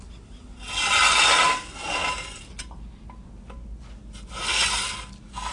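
Floor jack being pushed across a concrete floor under the car: scraping, rubbing noises, the loudest about half a second in, another near the end, with a few light clicks between.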